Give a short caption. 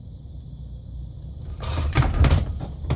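A faint steady high whine.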